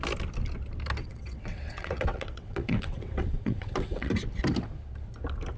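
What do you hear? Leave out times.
Irregular clicks, clinks and knocks of fishing gear being handled on a small boat, over a steady low rumble of wind and water.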